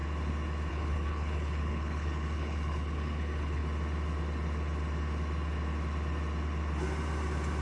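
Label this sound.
combine harvester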